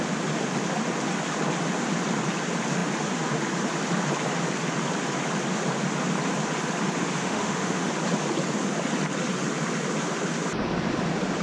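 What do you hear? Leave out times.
Water of a small stream rushing steadily.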